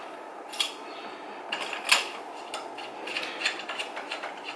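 Scattered light metal clicks and clinks as bolts are set into the holes of a gaming chair's steel seat bracket and turned in by hand; the sharpest click comes about two seconds in.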